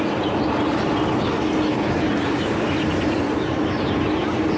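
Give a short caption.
Steady waterside drone and hiss with a constant low hum, over which small birds chirp now and then.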